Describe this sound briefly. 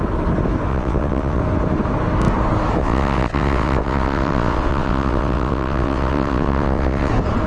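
Wind on the microphone and road traffic, heard from an e-bike riding along a busy street.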